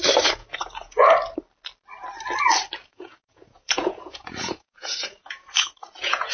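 Close-up eating sounds of a man chewing rice and pork with his mouth near the microphone, in irregular bursts with a few sharp clicks between them.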